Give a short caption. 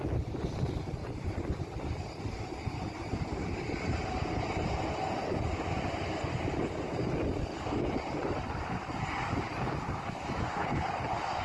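Jet airliner's engines running at low taxi power as the plane rolls along.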